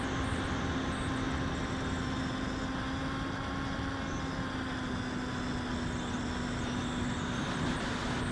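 Brushless electric motor and pusher propeller of a Bixler foam RC plane running at a steady drone, recorded from on board in flight, over a constant rush of air.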